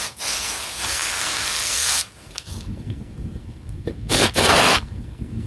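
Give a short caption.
Hand-pump pressure sprayer.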